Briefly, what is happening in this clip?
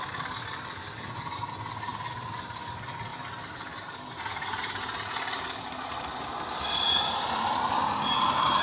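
Sound-fitted Bachmann OO-gauge Class 25 model diesel running with SWD U-Drive engine sound from its double iPhone mini speaker, along with the running noise of its train of coaches on the track. It grows louder as the train passes, falls away.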